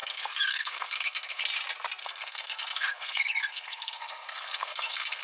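Cardboard packaging being pulled open and handled: a busy run of scrapes, rustles and small clicks, with two brief squeaks about a second and three seconds in.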